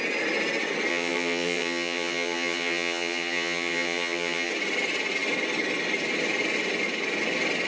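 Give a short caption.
Pratt & Whitney PT6 turboprop engine of a Cessna 208 Caravan starting.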